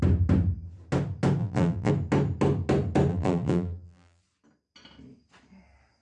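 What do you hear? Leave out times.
Hammer blows at the stern of an upturned boat hull built from blue plastic drums on a wooden frame, fastening the stern in place.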